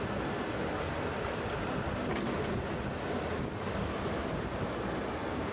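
Steady wash of crowd and street noise from a large outdoor gathering, mixed with wind on the microphone; it swells briefly about two and a half seconds in.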